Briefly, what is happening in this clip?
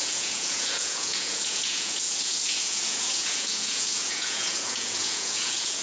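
Shower water running steadily, pouring over a person and splashing onto the tiled floor of a small bathroom.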